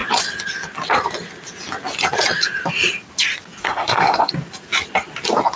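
Pages of a spiral-bound book being turned one after another: a string of short paper rustles and flaps at an uneven pace.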